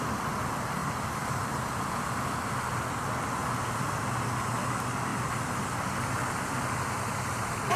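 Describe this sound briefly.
Traxxas TRX-4 Sport RC crawler's electric motor and geartrain whirring on and off as it climbs rock and wades through water, over a steady hiss of rain and water.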